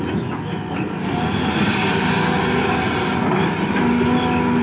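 Caterpillar 320 hydraulic excavator running as it swings its boom and lowers the bucket down the slope, the engine growing louder about a second in under working load. A short knock comes about three and a half seconds in, and a steady low tone sets in near the end.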